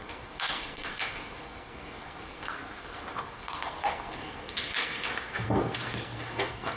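Close-miked eating sounds: a bite into a lettuce wrap of fire noodles, with short sharp crunches of crisp lettuce and wet, clicky chewing at irregular intervals. A brief low hum comes about six seconds in.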